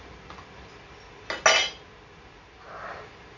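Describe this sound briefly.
A large knife chopping into the top of a fresh young coconut.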